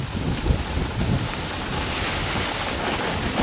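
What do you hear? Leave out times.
Wind buffeting the microphone with the rough hiss of a snowboard sliding over snow.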